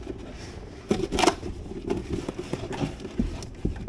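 Hands rummaging in a cardboard shipping box: irregular rustling and scraping of cardboard and packing wrap with a few small knocks, loudest in a short rustle about one and a half seconds in.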